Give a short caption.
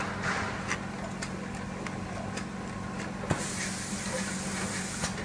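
Automatic bottle capping machine running.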